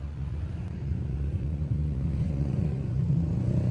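Low, steady rumble of city street noise, growing louder about a second in, with no single vehicle standing out.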